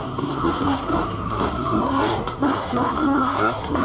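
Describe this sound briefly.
Honda CR250R's single-cylinder two-stroke engine heard from on the bike as it is ridden hard, its pitch climbing and dropping again and again as the rider opens and closes the throttle through the gears.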